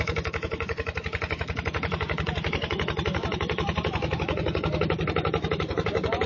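Boat engine running steadily at speed, with a fast, even chugging pulse.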